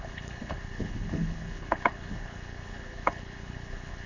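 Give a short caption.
Computer mouse buttons clicking: a few sharp clicks, mostly in quick press-and-release pairs, over a faint steady hum.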